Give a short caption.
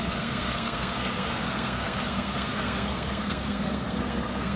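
Steady engine drone and road noise heard from inside a moving vehicle's cabin, with a few light clicks and rattles along the way.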